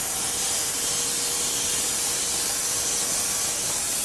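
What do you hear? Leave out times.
Homemade wide-cut bandsaw mill sawing through a row of elm cants side by side: a steady hiss of the band blade cutting the wood, with faint steady tones underneath from the running saw.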